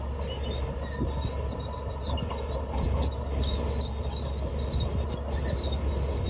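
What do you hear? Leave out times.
Caterpillar D3K2 crawler dozer working under load: its diesel engine runs steadily while the steel tracks squeal and clank as it pushes earth and rock with the blade.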